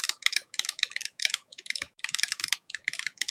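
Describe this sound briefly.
Fast typing on a computer keyboard: a quick, uneven run of key clicks with short pauses between bursts.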